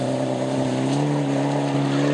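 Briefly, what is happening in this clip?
Rally cars on a gravel stage. A Nissan 350Z's engine revs hard as it passes.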